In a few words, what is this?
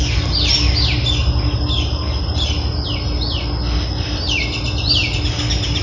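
animal calls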